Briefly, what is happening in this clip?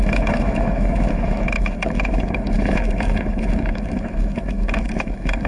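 Continuous wind rush and rumble on a mountain biker's camera microphone as the bike rolls fast along a gravel trail, with short rattles and knocks from the bumps.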